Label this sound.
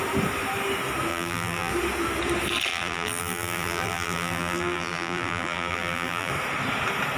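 ratchet wrench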